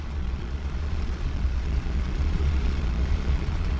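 Steady low rumble of driving noise inside a moving vehicle's cabin.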